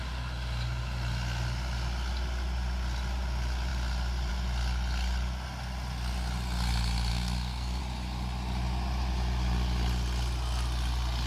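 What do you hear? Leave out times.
Mahindra Arjun 555 DI tractor's diesel engine running steadily under load while its rear rotavator tills the soil, with a faint steady whine above the low engine note.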